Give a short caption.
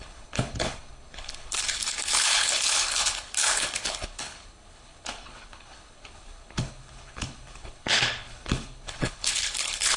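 Hands handling sports trading cards and a foil card-pack wrapper.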